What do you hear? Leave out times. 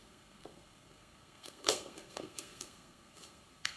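Blind box packaging being handled: scattered light taps, clicks and rustles.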